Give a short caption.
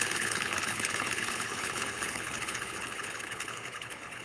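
Homemade transistor-switched brushless Newman motor, its rotor spinning between two copper coils, running with a rapid pulsing buzz that fades steadily as its speed is turned down.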